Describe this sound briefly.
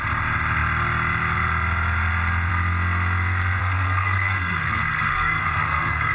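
Motorcycle engine running at road speed, heard from the bike itself over steady wind and road noise.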